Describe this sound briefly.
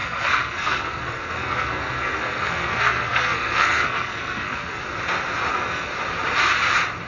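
Typhoon wind and rain on a corrugated metal roof.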